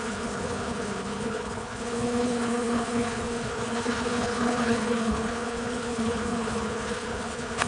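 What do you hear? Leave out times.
Bees buzzing in a steady drone that swells now and then as one flies close past the microphone, its pitch sliding down as it goes. Two brief clicks.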